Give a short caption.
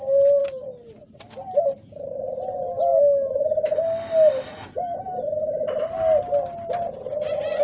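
A flock of captive Barbary doves cooing without pause, many coos overlapping.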